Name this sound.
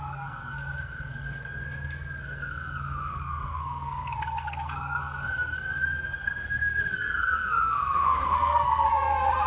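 siren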